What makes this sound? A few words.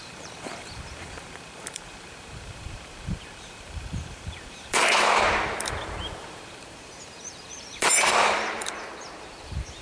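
revolver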